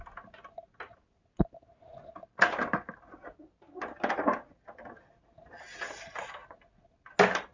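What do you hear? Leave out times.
Plastic and metal parts of an LED TV being handled and fitted back together by hand: irregular scraping, rubbing and clicking, with a couple of sharper knocks.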